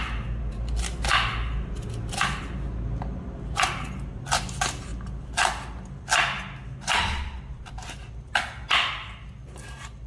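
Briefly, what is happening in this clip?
Knife chopping through hard, ripe noni fruit.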